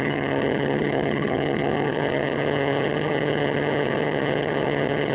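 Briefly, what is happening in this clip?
Stihl 440 two-stroke chainsaw idling steadily after milling, letting the engine cool before shutdown.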